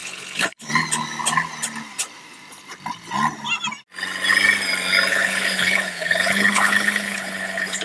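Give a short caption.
A JCB 3DX backhoe loader's diesel engine running steadily as the machine drives and works.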